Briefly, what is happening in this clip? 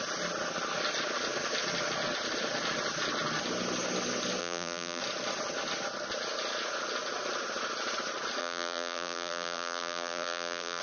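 Compressed-air gravity-feed spray gun spraying paint.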